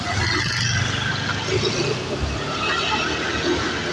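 City street traffic noise: a passing vehicle's low engine rumble swells briefly about half a second in, then eases into steady street noise.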